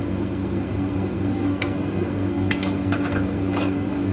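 A hand mixing flour and milk into dough in a glass bowl: soft squishing and rubbing, with a few light ticks and scrapes against the bowl about two to four seconds in. A steady low hum runs underneath.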